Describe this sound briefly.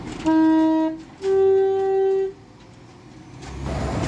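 A string of passenger trains sounding their horns one after another: short two-tone blasts, each stepping between a higher and a lower note, with the rumble and running noise of the trains between them.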